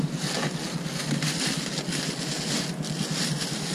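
Crinkling and crackling of clear plastic wrap being pulled and handled around a new alloy wheel, an irregular run of rustles without a break.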